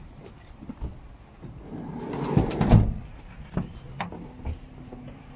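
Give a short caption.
Scuffling and knocks around a van.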